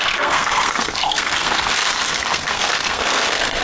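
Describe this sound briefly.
Water splashing and sloshing, with many small knocks and clicks throughout, as something is washed by hand in water.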